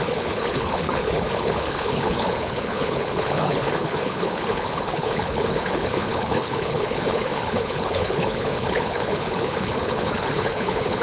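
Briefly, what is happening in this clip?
Shallow mountain stream rushing and splashing over rocks in a steady, unbroken flow.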